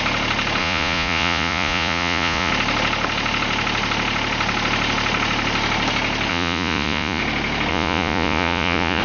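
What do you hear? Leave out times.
Kubota D722 three-cylinder diesel in a Kubota TG1860 riding mower running steadily, warming up just after a cold start.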